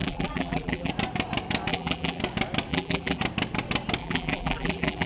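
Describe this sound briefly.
John Deere two-cylinder tractor engine running slowly, its exhaust making a steady, even popping.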